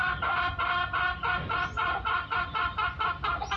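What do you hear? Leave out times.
Small birds chirping.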